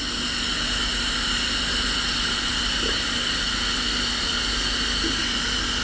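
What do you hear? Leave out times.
Television static.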